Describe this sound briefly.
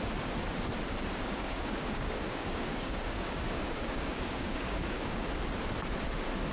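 Steady rush of Jacob Fork creek's water tumbling over rocks, an even hiss with no let-up.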